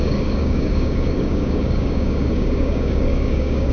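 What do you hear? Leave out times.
Motorcycle engine running at low speed in slow traffic, a steady low hum under a heavy rumble of wind and road noise.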